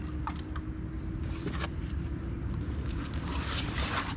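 Rope and crab-pot netting being handled: soft rustling scrapes twice, and a sharp click about half a second in, over a steady low rumble.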